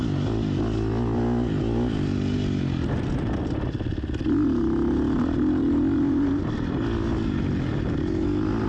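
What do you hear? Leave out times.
GasGas EX 250F single-cylinder four-stroke dirt bike engine under hard riding, its pitch rising and falling constantly with the throttle. Late on, a quick sharp rev rises and drops.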